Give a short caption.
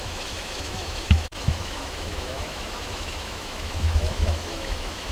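Outdoor ambience: a steady rushing hiss with wind rumbling on the microphone and faint distant voices.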